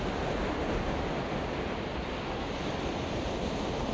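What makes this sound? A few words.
ocean waves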